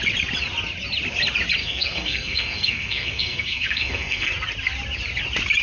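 Chickens calling: a dense, continuous chorus of many short, high peeping calls overlapping one another, with a couple of louder sharp sounds near the end.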